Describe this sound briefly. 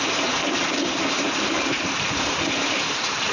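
Heavy rain falling and water pouring off a roof edge onto wet concrete: a steady rushing splash.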